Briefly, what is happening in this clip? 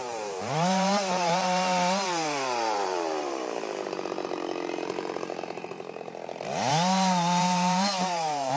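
Two-stroke chainsaw revved to full throttle in quick blips and held there.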